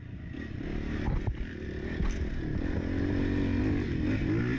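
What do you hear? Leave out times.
Sport ATV engine revving up and down as the quad is ridden hard over a rough trail, with the chassis clattering over bumps.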